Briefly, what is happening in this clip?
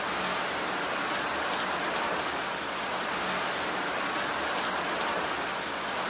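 Steady rain falling: an even hiss dotted with a fine patter of individual drops, unchanging in level.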